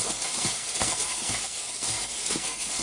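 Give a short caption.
Gloved hands squishing and turning chunks of raw olive flounder in egg white in a stainless steel bowl.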